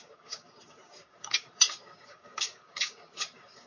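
Metal spoon scraping through a dry semolina and rice-flour spice mix in a steel plate, clinking against the plate about seven times at an uneven pace.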